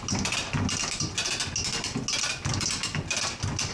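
Yale ¾-ton ratcheting chain hoist being worked to lift an outboard powerhead: a string of irregular metallic ratchet clicks and chain clinks, several a second.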